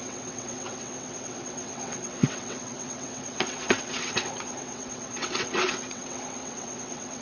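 A cricket trilling continuously at a high, even pitch, with a sharp tap and a few light clicks in the middle.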